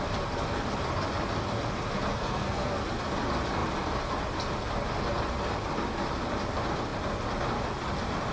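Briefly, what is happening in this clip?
Heavy rain pouring steadily onto a paved car park and lawn, an even hiss with no thunder.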